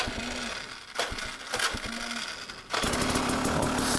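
KTM EXC 300 two-stroke enduro engine being electric-started: two brief starter hums, then about three seconds in the engine fires and settles into a steady, quickly pulsing idle. The starter's Bendix drive has been unreliable but catches this time.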